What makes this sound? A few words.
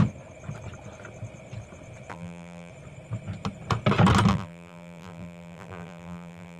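crab shells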